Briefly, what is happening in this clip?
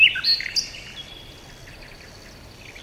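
Songbird singing.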